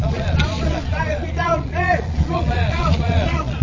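Several voices calling out, untranscribed, over the steady low rumble of boat engines.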